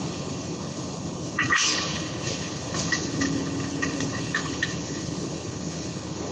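A few sharp clicks and knocks over a steady background hum: two close together about one and a half seconds in, then scattered ones a little later.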